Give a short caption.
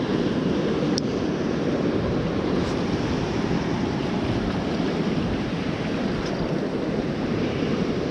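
Ocean surf washing over a rock shelf, a steady rush of waves, with some wind on the microphone.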